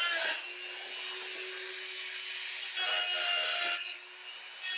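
Small corded power tool running at a steady pitch while it grinds a point onto the tip of a metal screw. The grinding grows louder for about a second, around three seconds in.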